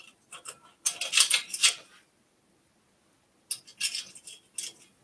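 Metal e-bike front fender hardware clinking and rattling in three short bursts as it is worked by hand. The middle burst, about a second in, is the loudest.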